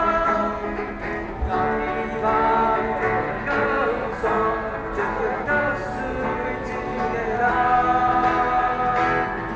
Qingdao E. Rd., Taipei City - Student activism
Student activism, Rock Band songs for the student activism, Students and the public to participate live recordings, People and students occupied the Legislative Yuan
Zoom H6+Rode NT4
Zhongzheng District, Taipei City, Taiwan, 27 March 2014